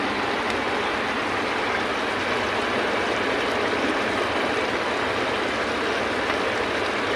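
Thick taro-stolon and shrimp curry bubbling in a pot as it cooks down, a steady even hiss.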